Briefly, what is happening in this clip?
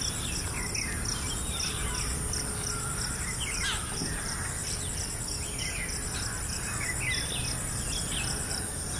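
Outdoor ambience of insects trilling steadily in a fast, even pulse, with many short, high bird chirps and twitters scattered over it, and a low rumble underneath.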